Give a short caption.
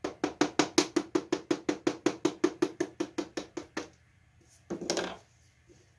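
A steel chisel trimming walnut plugs flush on a mahogany door frame.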